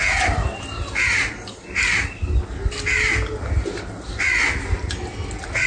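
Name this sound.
crow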